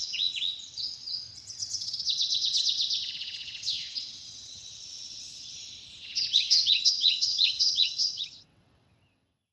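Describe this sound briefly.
A songbird singing.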